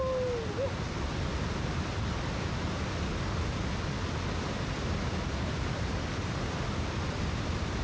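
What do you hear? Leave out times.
Steady wind rush buffeting an action camera's microphone while riding a bicycle, heaviest in the low end.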